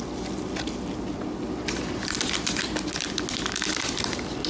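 Foil Panini Select baseball card pack crinkling and tearing as it is opened, a run of sharp crackles starting about two seconds in.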